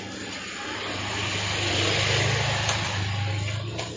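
Motor scooter passing close by, its engine growing louder through the middle and dropping away near the end.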